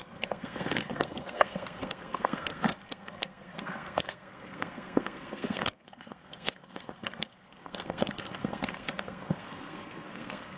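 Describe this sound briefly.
Two cats eating cooked rice off a plate: a quick, irregular run of small wet clicks and smacks from chewing and licking.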